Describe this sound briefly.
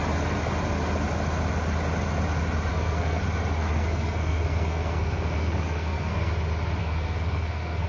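Combine harvester's diesel engine running steadily at working speed while it cuts wheat, a deep even hum under a dense whirring of the threshing machinery.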